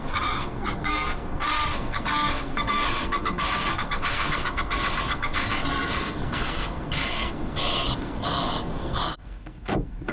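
Many birds calling harshly over and over, their calls overlapping thickly. The calling cuts off abruptly about nine seconds in, leaving quiet, then one or two sharp clicks near the end.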